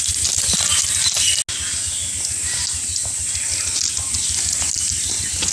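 Close rustling and crackling of leaves, twigs and a cast net being handled, with many quick irregular clicks over a steady high hiss. The sound cuts out for an instant about one and a half seconds in.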